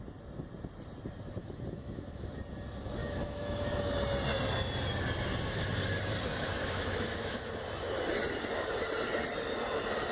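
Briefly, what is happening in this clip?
Amtrak passenger train passing close at speed.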